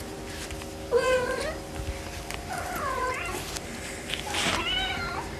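Cat meowing: three short meows about a second and a half apart, the first the loudest, each bending up and down in pitch. A sharp click comes near the end.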